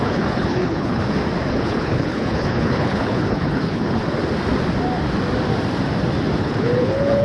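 Steady rushing of a whitewater river rapid breaking around and against an inflatable raft surfing in a wave.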